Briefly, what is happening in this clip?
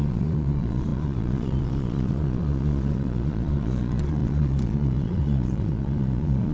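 Airliner cabin noise: the steady low rumble of a Southwest Boeing 737's jet engines and airflow, heard from a window seat as the plane descends to land.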